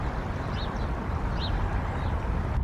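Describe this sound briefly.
Steady low rumble of wind on an outdoor microphone.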